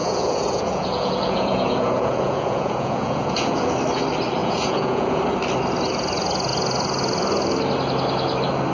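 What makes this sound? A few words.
bird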